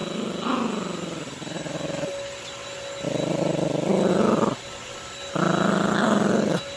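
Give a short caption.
Yorkshire terrier puppy play-growling with a plush toy in its mouth.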